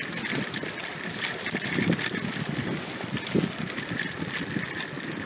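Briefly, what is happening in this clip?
Movement along a wooden boardwalk.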